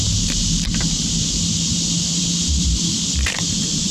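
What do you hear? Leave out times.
Kitchen shears snipping the fins off a bluegill: scattered small clicks and snips.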